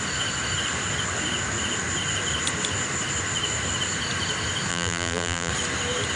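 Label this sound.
cricket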